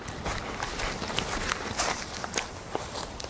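Footsteps through forest undergrowth: irregular snaps and rustles of plants and twigs underfoot, over a steady background hiss.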